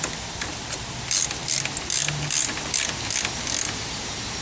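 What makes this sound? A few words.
ratcheting driver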